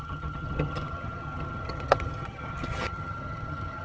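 A car engine starting and running at idle, heard from inside the cabin, with a couple of sharp clicks in the first two seconds. The idle is being checked after the throttle body was cleaned of heavy oil and dirt deposits that had upset the idle speed.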